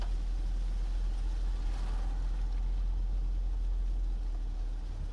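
Strong gusting wind buffeting the microphone: a heavy low rumble under a steady rushing hiss that starts suddenly a moment in.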